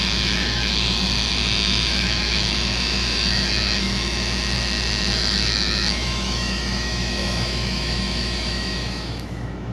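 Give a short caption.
Electric hair clipper running with a steady buzz while trimming short hair around the ear and nape. The upper edge of the buzz swells and fades now and then as the blade moves through the hair.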